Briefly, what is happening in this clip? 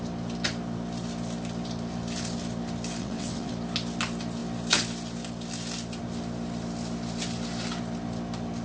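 Plastic bubble-wrap packaging crinkling and rustling as it is pulled off a parcel by hand, with a few sharp snaps.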